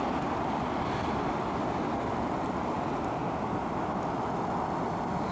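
Distant road traffic on a snow-covered road: a steady wash of car and tyre noise with no single car standing out.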